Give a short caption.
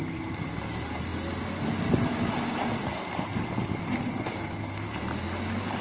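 Backhoe loader's diesel engine running at a steady low speed.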